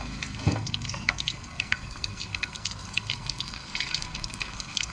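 Battered banana fritters frying in hot oil: a rapid, irregular crackle of popping and spitting, over a low rumble. A single knock stands out about a second in.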